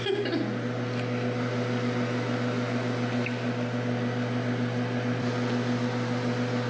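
Steady low machine hum with a constant pitch, starting and stopping abruptly.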